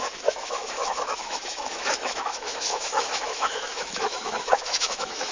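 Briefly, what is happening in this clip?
Dog panting.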